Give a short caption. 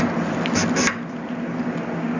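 AR-15 handguard being worked onto the upper receiver's barrel nut.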